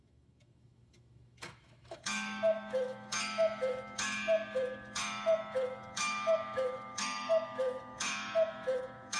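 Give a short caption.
August Schwer 8-day chalet cuckoo clock striking the hour. A click as the strike releases.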